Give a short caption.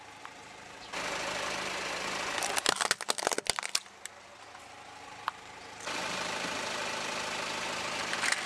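A car tyre rolling slowly over plastic toys and plastic bottles packed with water beads, crushing them with repeated cracking and crunching, over the car's engine idling.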